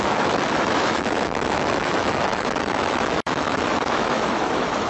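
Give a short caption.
Controlled demolition of a 116-metre concrete high-rise.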